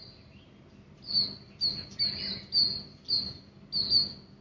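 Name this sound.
bird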